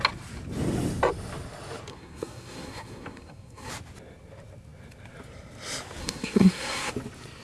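Small plastic two-pin wiring connector being handled and pushed together, with a few light clicks and some soft rustling of the wire.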